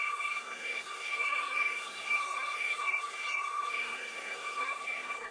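Black+Decker BV3600 12-amp corded electric leaf blower running: a steady rush of air with a high motor whine. Near the end it is switched off and the whine falls in pitch as the motor spins down.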